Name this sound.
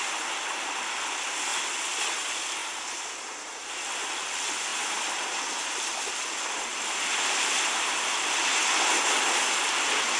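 ocean waves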